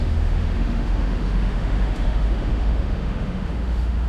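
Steady low rumble of road traffic passing close by.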